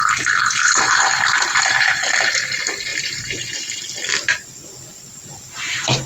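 Hot milky tea poured into a ceramic cup, a faint splashing trickle that tails off after about three seconds, followed by a few faint knocks.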